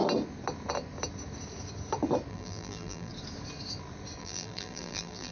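Morini 350 alloy cylinder head and inlet valve handled on a workbench: a loud knock right at the start, a few light metal clicks, then a second, softer knock about one and a half seconds in.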